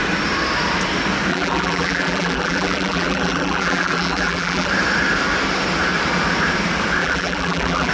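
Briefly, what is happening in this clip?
Steady, loud rushing noise.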